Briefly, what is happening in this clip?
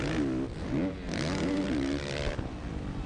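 Honda CRF450R four-stroke motocross bike engine at full race pace, heard up close on board, its pitch climbing and dropping repeatedly as the throttle is worked, with wind and chassis rattle underneath.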